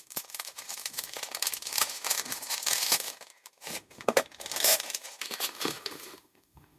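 A package being opened by hand: packaging crinkling and tearing in two long stretches with a short pause between them, stopping shortly before the end.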